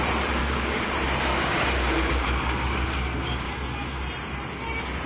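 Steady highway traffic noise from trucks and buses passing on a toll road, with a strong deep rumble that eases slightly near the end.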